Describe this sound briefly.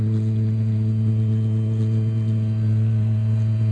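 Twin pulse jet engines on a riding lawn mower running with a loud, steady low drone on one even pitch with overtones.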